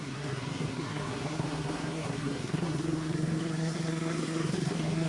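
Steady engine hum that grows gradually louder.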